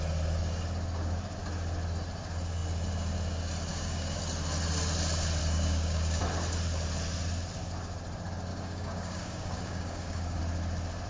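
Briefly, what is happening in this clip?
Tracked hydraulic excavator's diesel engine running steadily, with several sharp crashes and clatters of rubble as it works a pile of demolition debris.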